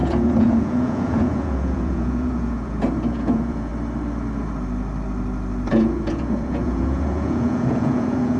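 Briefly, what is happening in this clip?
Case 580 Super L backhoe's four-cylinder diesel engine running steadily while its hydraulics work the backhoe boom and bucket. The engine note bends and dips as the hydraulics take load.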